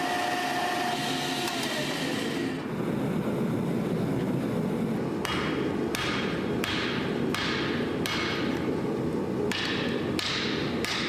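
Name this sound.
forging hammer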